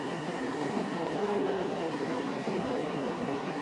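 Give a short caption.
E2 series Shinkansen train, coupled to a Komachi set, rolling past along the platform with a steady rumble of wheels on rail. A faint whine from the traction motors rises slowly in pitch as the train gathers speed.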